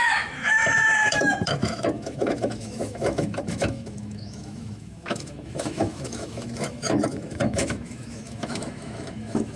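A rooster crows once, a pitched call of about a second in two parts, followed by scattered short clicks and knocks.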